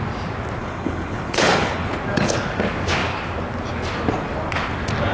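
Spikeball (roundnet) rally: a few sharp smacks of the ball being hit by hand and bouncing off the net, the loudest about one and a half seconds in, with lighter hits after it, echoing in a large indoor hall.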